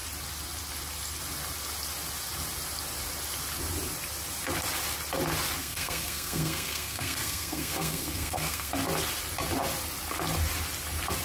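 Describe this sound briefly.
Diced onion and boiled beef cubes sizzling in oil in a coated pot, stirred with a wooden spoon that scrapes and taps against the pot.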